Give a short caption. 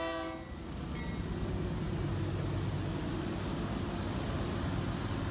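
Freight train's lead diesel locomotive, Union Pacific 5594, sounding its air horn in the grade-crossing pattern: long, long, short, long.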